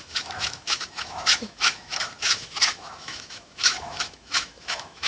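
A spoon stirring glue in a bowl, scraping in quick repeated strokes, about three a second.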